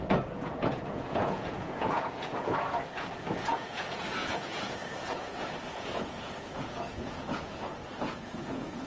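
BR Standard Class 4MT 2-6-4 tank engine 80104 passing close by on the next track: irregular clicks and knocks of wheels over the rails, over a hiss of steam. The sound is loudest in the first half and fades as the engine draws away.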